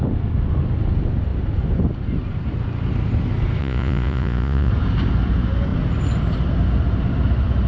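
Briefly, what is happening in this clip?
Steady low rumble of road vehicle noise and wind while travelling along the road, with a dump truck running just ahead.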